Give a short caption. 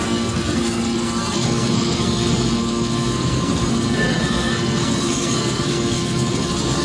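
Hydraulic scrap metal baler running: its hydraulic power unit hums steadily while the hinged lid is raised.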